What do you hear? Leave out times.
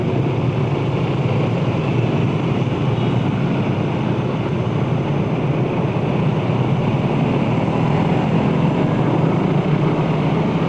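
Suzuki Satria F150 single-cylinder fuel-injected engine running steadily as the motorcycle rides at low speed in traffic, with wind noise over the microphone.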